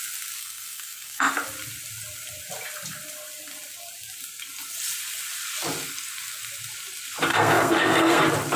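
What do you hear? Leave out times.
Chopped garlic sizzling softly in a little oil in a nonstick frying pan, with a spatula stirring and scraping the pan.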